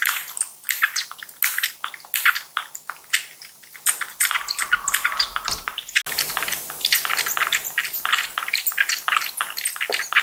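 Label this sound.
kitten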